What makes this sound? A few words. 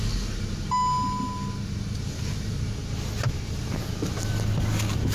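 car engine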